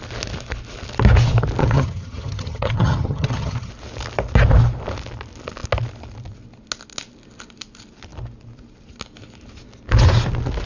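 Hands squeezing and crushing Friction Labs Super Chunky gym chalk in a plastic tub: soft, crunchy squeezes in bursts roughly every one and a half seconds, then a quieter spell of faint crackles before one more burst near the end.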